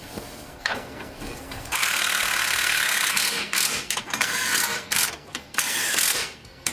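Cordless power tool driving crossmember mounting bolts: one steady run of about two seconds, then a string of short trigger bursts as each bolt snugs down. A few metal clicks come before it as the crossmember and bolts are fitted.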